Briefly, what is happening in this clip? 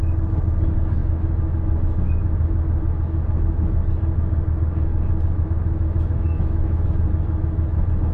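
Inside a KiHa 110-series diesel railcar with a Cummins engine, on the move: a steady low engine drone mixed with the rumble of wheels on rail.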